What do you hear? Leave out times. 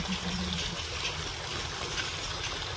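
Water running steadily from a pipe outlet into a plastic bucket.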